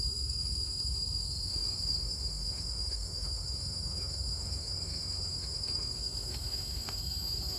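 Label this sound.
insects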